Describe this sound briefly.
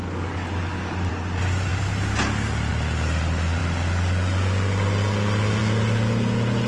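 An engine running: it hums steadily at a low speed.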